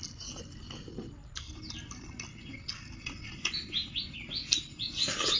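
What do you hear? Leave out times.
Small birds chirping in runs of quick, short, falling chirps over a steady low background rumble.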